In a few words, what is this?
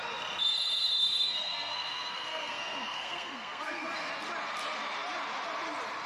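whistle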